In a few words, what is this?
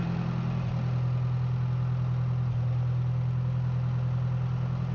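tractor engine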